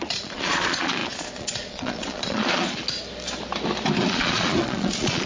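Gravel crunching and stones clattering against a galvanized metal tub and buckets, with scattered clinks and a louder rattle about two and a half seconds in.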